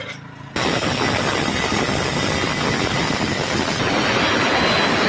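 Angle grinder with a cutting disc, first running free with a steady motor whine. About half a second in it bites into a metal sheet, and a loud, steady cutting noise of disc on metal follows.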